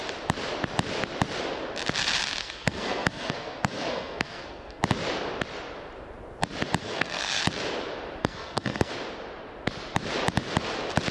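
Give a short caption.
Consumer firework batteries (cakes) firing shot after shot: a steady run of launch thumps and sharp bangs from small aerial bursts, each trailing off into a hiss.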